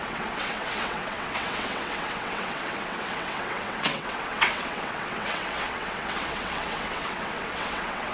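Speaker packaging being handled during unboxing, over a steady background hiss: two sharp clicks about half a second apart near the middle, and another near the end.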